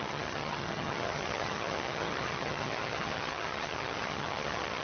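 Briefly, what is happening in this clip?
Small sea waves washing up and breaking on a sandy beach, a steady rushing surf.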